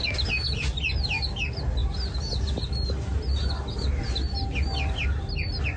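Baby chicks peeping: repeated short, high cheeps that fall in pitch, several a second, thinning out briefly about two seconds in. A steady low rumble runs underneath.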